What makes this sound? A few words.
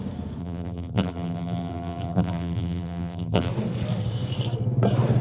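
wok stirring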